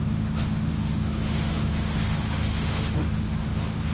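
Small lake ripples lapping softly at a sandy shore, with faint little ticks of water, over a steady low hum.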